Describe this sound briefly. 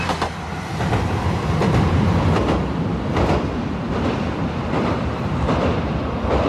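Tarumi Railway Hi-Mo 295 diesel railcar passing.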